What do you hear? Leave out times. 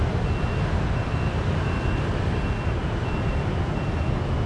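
City street traffic: motorbikes and cars passing with a steady rumble, and a repeating high beep for most of the time.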